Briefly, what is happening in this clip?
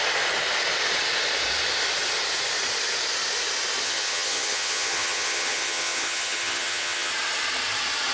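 Steam locomotive letting off steam: a loud, steady hiss that holds almost the whole time.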